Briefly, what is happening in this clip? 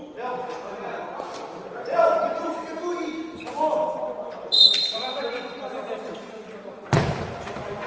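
Futsal players shouting in an echoing sports hall.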